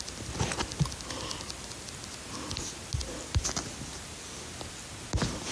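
Light, scattered taps and clicks on an iPad's glass screen as handwritten strokes are erased from a note, with two sharper taps near the end.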